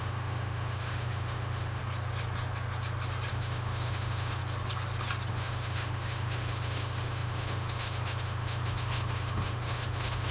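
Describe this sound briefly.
Paintbrush scratching and scrubbing against a canvas in quick, continuous strokes, over a steady low hum.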